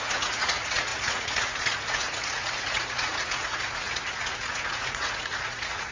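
A seated audience applauding: many hands clapping in a dense, steady patter that eases off slightly near the end.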